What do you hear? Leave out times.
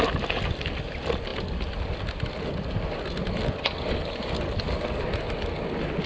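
Road bike rolling along a paved road, heard through a handlebar-mounted camera: steady tyre and road noise with a low rumble, and a few light clicks and rattles from the bike.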